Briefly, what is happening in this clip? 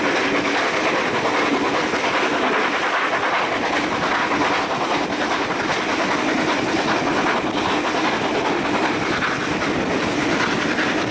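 Passenger carriage of a steam-hauled train rolling out of a station, heard from inside the carriage: steady running noise of the wheels on the rails.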